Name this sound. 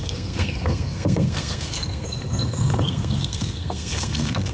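kayak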